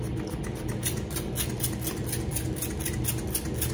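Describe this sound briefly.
Wet 2000-grit sandpaper rubbing over a plastic motorcycle tail-light lens.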